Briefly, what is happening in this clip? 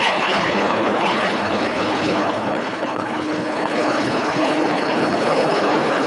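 Steady, dense machinery and city noise with faint high metallic squeals now and then.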